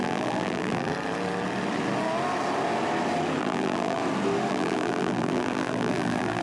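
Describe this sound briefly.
Several demolition derby truck engines running and revving at once, their pitches rising and falling over one another without a break.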